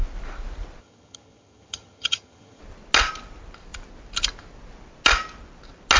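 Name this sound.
pistol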